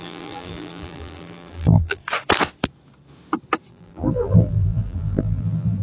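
A few sharp clicks, then a Volkswagen Passat's 2.0 diesel engine starts about three and a half seconds in and settles into a steady low idle, heard from inside the cabin. This is its first start after a new timing belt, water pump, tensioner and V-belt.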